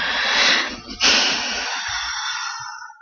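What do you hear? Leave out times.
Two long breaths into a close microphone.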